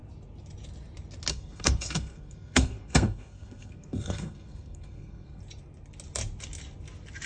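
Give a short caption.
Chef's knife cutting through a whole grey mullet on a plastic cutting board.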